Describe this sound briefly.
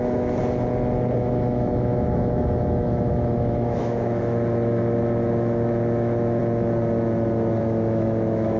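Paramotor engine and propeller running steadily.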